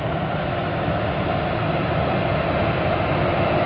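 Diesel-powered rail track maintenance machine running along the track as it approaches, a steady engine-and-wheel noise growing slowly louder.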